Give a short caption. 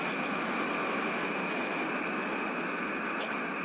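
Steady riding noise from a moving BMW R 1200 GS motorcycle: wind rushing over the microphone, with the boxer-twin engine underneath and a steady high whistle.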